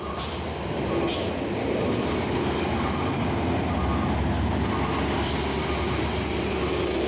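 Diesel engines of loaded cargo trucks passing close by: a steady heavy engine drone that swells about half a second in as a truck comes alongside, with a few short high hisses.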